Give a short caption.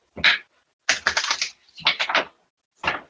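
A tarot deck being shuffled and handled by hand.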